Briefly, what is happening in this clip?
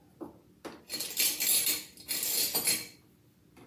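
Soy sauce bottle and metal measuring spoon being handled: a few light clicks and taps.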